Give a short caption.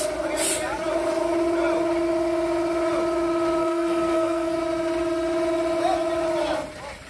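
Short hisses of compressed air from a Hino dump truck's air brakes.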